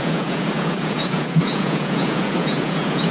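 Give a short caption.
Small songbirds singing faintly.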